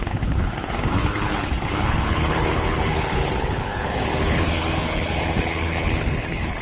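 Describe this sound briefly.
Small motorcycle engine running steadily while riding along a dirt track.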